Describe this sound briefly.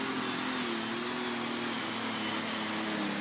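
Pulling tractor's diesel engine running flat out under the load of a weight-transfer sled.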